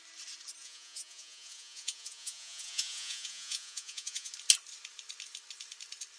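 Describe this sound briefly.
Ratchet wrench clicking in quick, uneven runs of small clicks as it backs out an 8 mm radiator bracket bolt.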